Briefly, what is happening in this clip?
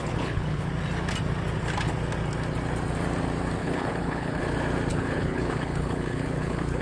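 Engine of a REDVERG RD-SB60/950BS-E two-stage petrol snowblower, which has an American-made engine, running steadily under load while its auger churns and throws snow.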